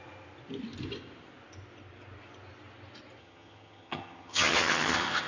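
Light clicks and small knocks of a die-cast toy car being handled on a wooden track, then, about four seconds in, a second and a half of loud rattling scrape.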